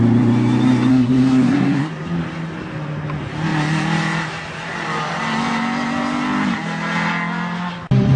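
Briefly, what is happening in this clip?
Renault Clio race cars' engines revving hard through a slalom, the pitch climbing and dropping over and over as the drivers accelerate and lift between cones. Several runs are cut together.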